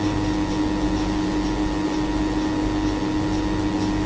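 Steady background hum with hiss, with a few fixed tones and no other event.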